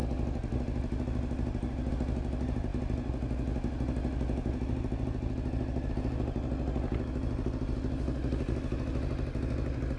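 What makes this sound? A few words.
motorcycle engine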